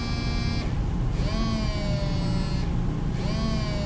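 A smartphone's vibration motor buzzing on a wooden tabletop. It runs in repeated pulses of about a second and a half, with short pauses between them. This is a vibration test, and the motor is working correctly.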